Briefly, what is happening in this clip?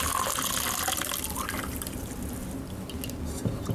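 Cooked, mashed elderberries and their juice poured from a pot into a cloth-lined strainer over a stainless steel bowl.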